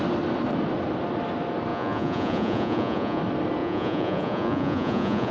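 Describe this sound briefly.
1600-ton hydraulic forging press and forging manipulator working a red-hot billet: a loud, steady machinery drone with faint humming tones running through it and no distinct blows.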